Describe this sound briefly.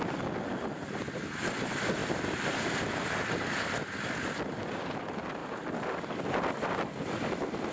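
Strong wind buffeting the microphone over the engines of Land Rover Defenders running as they crawl through a water-filled mud rut.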